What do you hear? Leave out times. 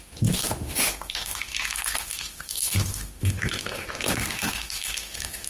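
Hands kneading and squeezing a large sticky slime: a dense run of irregular wet crackles, snaps and squelches as the slime is pressed, folded and pulled apart.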